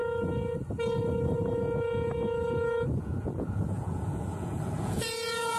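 Diesel locomotive horn sounding over the loud, steady rumble of the running train: a short blast, then a long one lasting about two seconds. After a couple of seconds of running noise alone, another blast begins about four and a half seconds in, its pitch sliding slightly lower.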